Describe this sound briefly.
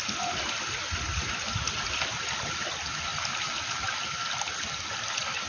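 Water trickling steadily, an even hiss.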